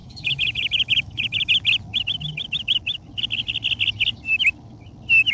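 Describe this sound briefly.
Small birds chirping: runs of short, repeated chirps.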